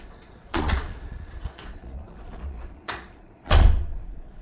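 A flat's front door being shut, heard as sudden thuds and knocks. There is one about a second in, a sharper knock around three seconds, and the loudest thud, with a short low boom, just after it.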